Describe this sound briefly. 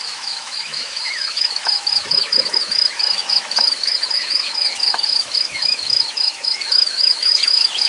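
Savanna ambience.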